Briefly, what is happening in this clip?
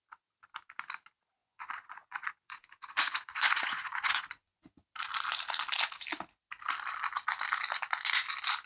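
Knife slitting and tearing the printed plastic wrapping off a firework cake: four long bursts of ripping and crinkling with short pauses between.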